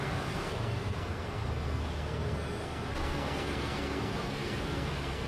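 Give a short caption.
Steady street traffic: motor vehicles running and passing.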